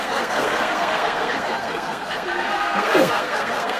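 An audience laughing together in a hall, a steady wash of many voices.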